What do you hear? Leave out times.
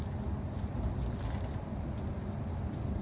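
Steady engine and tyre rumble inside the cabin of a V/Line Speedlink coach travelling at highway speed.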